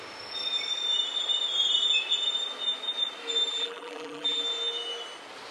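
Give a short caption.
Train wheels squealing against the rails.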